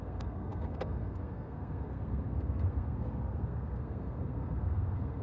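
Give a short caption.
Steady low rumble of a car driving at road speed, heard from inside the cabin.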